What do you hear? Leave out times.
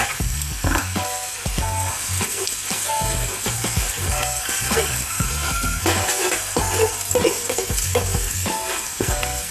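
Strips of beef ham and chillies sizzling in oil in a metal wok while a spatula stirs and scrapes them, with scattered sharp clacks of the spatula against the wok.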